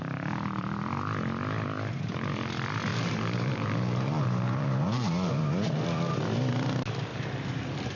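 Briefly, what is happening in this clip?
Engines of several off-road racing vehicles running and revving at once, their pitches rising and falling over one another.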